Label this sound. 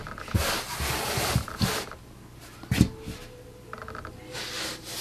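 fabric rubbing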